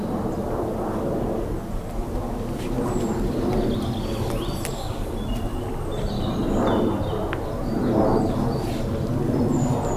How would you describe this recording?
Waldgeräusche im Aufstieg zum Stierenberg